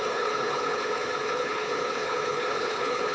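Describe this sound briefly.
OutBack FX inverter running under a load of about 1.2 kW: a steady whirring hum with a few held tones over it, from its cooling fan and transformer.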